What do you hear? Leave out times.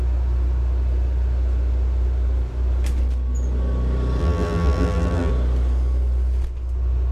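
Steady low hum of a boat cabin's air conditioner running.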